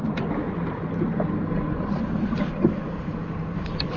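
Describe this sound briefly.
Boat engine humming steadily at low speed, with wind buffeting the microphone and a few faint clicks.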